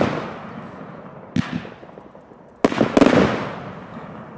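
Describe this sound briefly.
Celtic 'Bang Tidy' firework firing aerial shells that burst in the sky in a steady rhythm.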